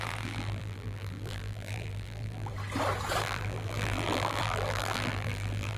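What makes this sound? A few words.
waves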